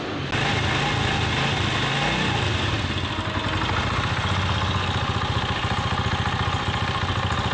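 Honda CD 70 Dream's 72 cc four-stroke single-cylinder engine starting less than half a second in. It wavers in pitch briefly, then settles into a steady, evenly pulsing idle.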